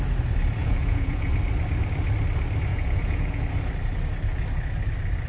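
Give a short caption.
Inside a matatu minibus moving through city traffic: steady low engine and road rumble.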